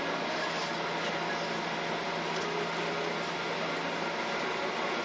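Steady cabin noise inside a Boeing 737-800 taxiing slowly after landing: an even rush of air with a faint steady whine from the idling CFM56 jet engines and cabin air conditioning.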